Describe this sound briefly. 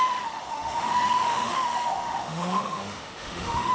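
Lancia Flavia Coupé 1.8 fuel-injected flat-four engine revving hard in repeated rising surges, with the tyres squealing in long wavering squeals as the car is slid around the cones of a slalom course.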